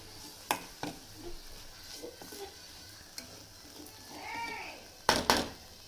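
A metal slotted spoon stirring and scraping banana-flower stir-fry around a kadai over a faint sizzle, with scattered clicks and scrapes. About five seconds in come two loud, sharp knocks close together.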